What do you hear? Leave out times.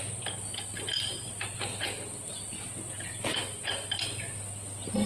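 A few scattered light clicks and taps.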